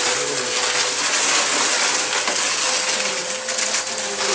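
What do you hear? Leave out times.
Vacuum cleaner running on carpet with a steady motor whine and wavering lower tones beneath it, crackling and rattling as it sucks up a crunchy mix of cereal, confetti and small debris.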